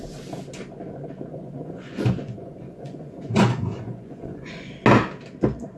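Kitchen cupboards being opened and shut: four knocks, the sharpest and loudest about five seconds in, over a faint steady low hum.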